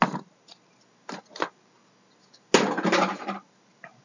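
Trading card box packaging being handled: a few sharp clicks and taps, then a scraping rustle lasting about a second, near the end, as a stack of cards and a cardboard insert are pulled from the box.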